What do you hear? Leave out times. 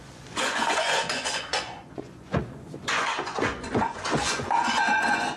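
Things clattering and knocking inside a lower kitchen cupboard as it is rummaged through. The clatter comes in three long bursts.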